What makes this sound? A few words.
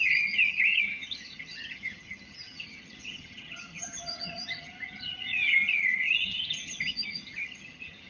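bird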